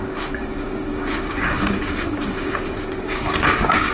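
A paper user-manual booklet handled with soft rustles, then flipped through, giving two sharp paper slaps about a quarter second apart near the end.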